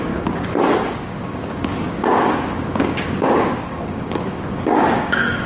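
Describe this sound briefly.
Tennis rally.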